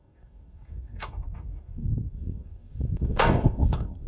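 A Harley-Davidson Low Rider ST's plastic fuel-tank console panel being pried up and popping free of its mounts. There is a single click about a second in, then a loud crackling scrape near the end as the panel comes loose.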